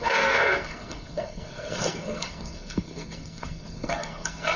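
Someone eating soup from a spoon: a short slurp just after the start, another brief slurp about two seconds in, and a few faint clicks of the spoon.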